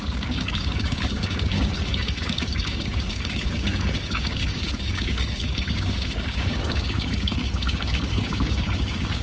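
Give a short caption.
Irrigation water from a tubewell bore trickling and flowing steadily along a field channel, an even watery hiss.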